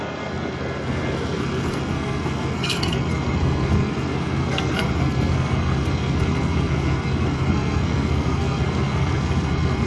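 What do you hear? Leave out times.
A vehicle engine idling steadily.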